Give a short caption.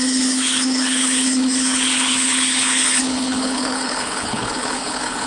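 Drill press converted to a milling machine.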